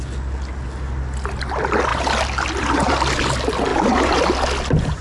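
Water splashing and sloshing around a kayak as something floating is pushed through the water, over a steady low hum. Near the end comes a single hard knock.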